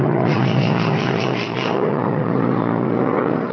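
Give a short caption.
A propeller aircraft drones overhead, its pitch sinking slowly as it passes.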